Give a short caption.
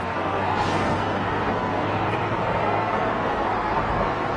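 A moving pickup truck in city traffic, heard with the window open.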